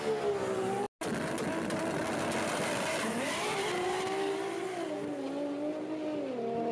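Turbocharged Nissan RB30 straight-six in a drag-racing VW Scirocco revving on the start line, then launching hard with a loud rush of noise. Its note then drops in pitch in several steps as it pulls away down the strip.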